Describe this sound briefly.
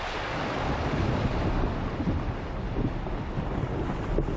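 An off-road vehicle fording a fast, shallow river: loud rushing and splashing of water against its wheels and doors.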